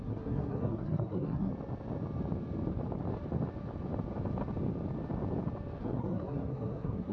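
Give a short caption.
Kaabo Wolf Warrior X Pro electric scooter's motors whining as it pulls away.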